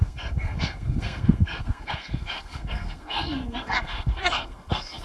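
A one-year-old dog panting and giving short whines while it tugs hard on a toy, over the steady scuffle and crunch of feet in snow.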